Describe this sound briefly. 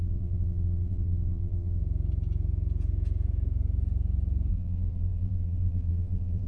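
Heavy diesel truck engine running at a steady low hum, heard from inside the truck's cab.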